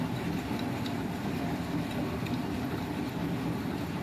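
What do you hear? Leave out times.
Beko WTK104121W front-loading washing machine on its deep rinse, the drum turning the load through the water with steady sloshing and the motor running.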